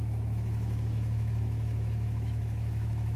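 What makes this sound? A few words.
boat engine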